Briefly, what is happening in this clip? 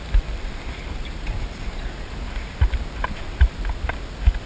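Mountain bike rolling downhill on rough asphalt, with irregular low thumps and a few sharp clicks and rattles from the bike going over bumps.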